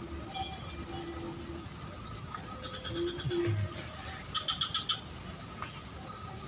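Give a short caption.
Steady high-pitched insect chorus, with short chirping trills from other creatures now and then.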